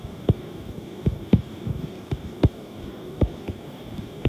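Stylus tip tapping and clicking on a tablet's glass screen while handwriting: irregular sharp taps, about two a second, over a faint steady hum.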